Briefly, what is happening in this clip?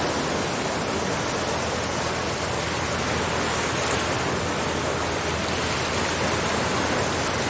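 Steady rush of choppy sea waves and wind.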